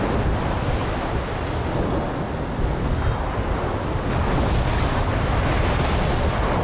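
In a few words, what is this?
ocean waves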